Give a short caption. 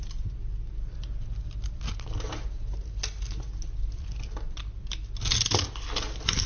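Utility-knife blade cutting into a hard, dry bar of soap scored into a grid, with repeated crisp crunching and crackling strokes as small cubes and flakes break off.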